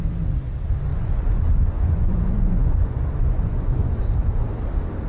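Jet airliner rolling out on the runway after landing, heard from a distance as a steady low rumble of engine and rolling noise.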